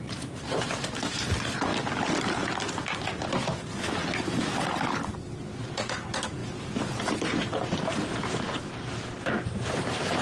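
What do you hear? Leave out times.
Bags being searched by gloved hands: irregular rustling of fabric and contents, with small items knocking and clinking as they are handled and set down.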